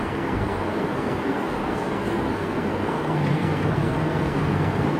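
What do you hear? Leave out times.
Small DC motor of a speed-control trainer running with a steady whirring noise as its speed is turned up and down by hand.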